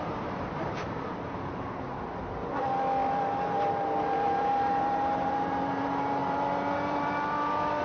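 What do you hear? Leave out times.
Porsche race car engine at high revs under full throttle, with wind rush.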